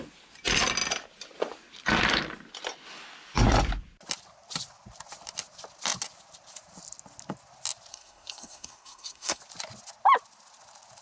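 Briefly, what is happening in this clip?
Handling noise from glue tubes, wooden sticks and a plastic tub on a workbench.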